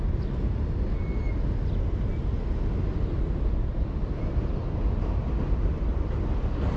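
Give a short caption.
Steady wind rumble and road noise on a GoPro carried on a moving bicycle.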